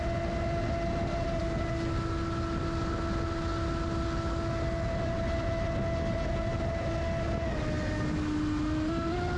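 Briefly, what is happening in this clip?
Onboard sound of a Traxxas Spartan RC boat at high speed: the high-pitched whine of its 1600kv brushless motor over a constant rush of water.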